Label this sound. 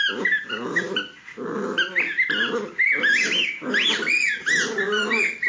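puppy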